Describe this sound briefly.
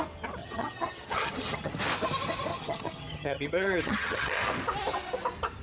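A flock of chickens and roosters clucking and calling.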